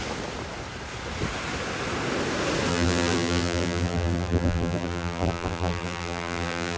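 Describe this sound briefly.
Choppy sea waves splashing and breaking over a rock seawall revetment, rising and falling in surges, with strong wind buffeting the microphone.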